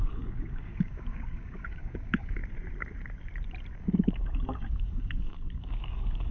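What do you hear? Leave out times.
Underwater sound picked up by a GoPro camera: a steady low rumble of water moving around the camera, with scattered faint clicks and crackles.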